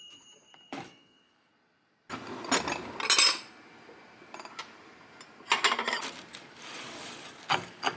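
Ceramic plates clattering and clinking against each other as one is taken out of a kitchen drawer, in two bursts a few seconds apart, with two sharp knocks near the end. At the start, the fading ring of a toaster oven's timer bell, then a click about a second in.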